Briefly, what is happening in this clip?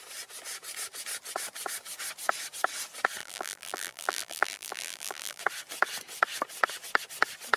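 Plain-edged Leatherman folding knife sawing back and forth through a knot in thick, slack single climbing rope.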